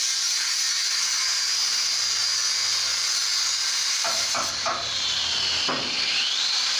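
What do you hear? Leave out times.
Electric angle grinder with a thin disc cutting into a steel rail, a steady high whine and hiss.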